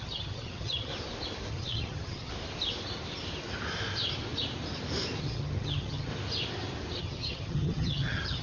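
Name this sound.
bird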